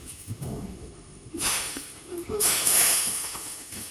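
Hot tempering oil with fenugreek and turmeric, poured from an iron pan onto boiled buffalo meat, sizzles in bursts: a short one about one and a half seconds in and a longer, louder one from about two and a half seconds.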